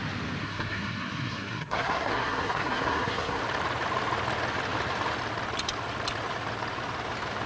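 A vintage tractor's engine running steadily as it pulls a plough. It comes in abruptly about one and a half seconds in, after a quieter mechanical clatter from a horse-drawn plough.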